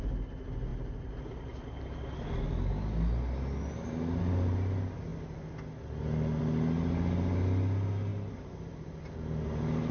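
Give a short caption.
Peterbilt 359's diesel engine accelerating through several gears: the engine note climbs, drops back briefly at each shift and climbs again. A high whistle rises and falls along with it.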